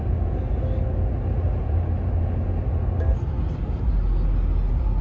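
Road noise inside a moving car's cabin: a steady low rumble of tyres and wind at highway speed. A faint click about three seconds in, and the rumble gets heavier about a second later.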